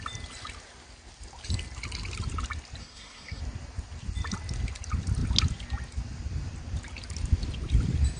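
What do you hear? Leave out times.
Rice horchata trickling and dripping from a hand-squeezed cloth strainer bag into a plastic bucket.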